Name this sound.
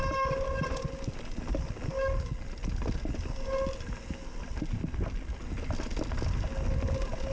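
bicycle freehub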